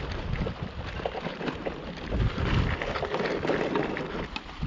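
Wind buffeting the microphone of a camera riding on a moving bicycle, mixed with the rattle and knocks of a loaded mountain bike bouncing over a rough grassy track.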